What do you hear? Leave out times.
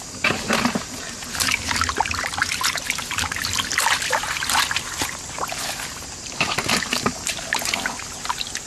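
Shallow muddy water sloshing and trickling as hands and a plastic basket scoop and stir through it, with irregular small splashes throughout.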